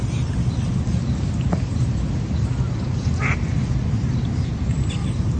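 A mallard duck quacks once, briefly, about three and a half seconds in, over a steady low rumble.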